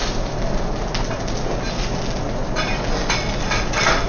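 Teppanyaki cooking at an iron griddle: a steady sizzling hiss with several sharp clinks and scrapes of metal utensils and dishes.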